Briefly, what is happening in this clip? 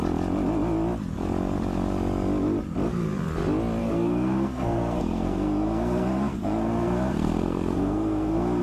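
Motocross bike engine revving hard and rising in pitch again and again, dropping back at each gear change or throttle-off as the bike is ridden along a dirt track.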